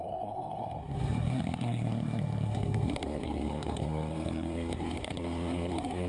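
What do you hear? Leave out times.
Supermoto motorcycle engine heard from on board, revving hard and dropping back again and again as the rider accelerates, shifts and brakes through the corners.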